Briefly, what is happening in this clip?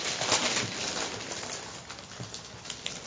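Thin plastic packaging bag crinkling and rustling as a folded cloth dish towel is slid into it and the bag is handled.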